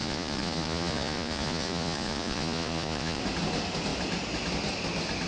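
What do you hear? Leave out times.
An electric train runs on the tracks beside the platform.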